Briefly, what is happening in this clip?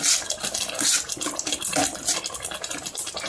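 Soaked basmati rice poured in handfuls from a plastic cup into a steel pot of stock: many small irregular clicks and splashes as grains and the cup hit the liquid and the pot.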